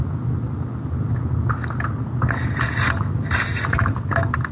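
Low hum over a video-call line. From about halfway in come irregular clicks and crackles, sharper and more frequent toward the end.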